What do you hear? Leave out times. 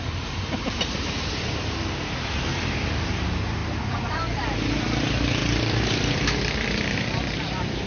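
Road traffic passing close by, with cars, trucks and motorcycles going past in a steady low rumble that swells as each vehicle passes.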